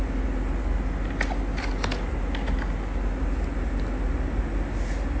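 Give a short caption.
A few scattered computer keyboard keystrokes, short sharp clicks while a file name is typed and edited, over a steady low hum.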